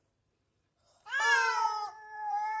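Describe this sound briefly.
A domestic cat yowling in long, drawn-out meows.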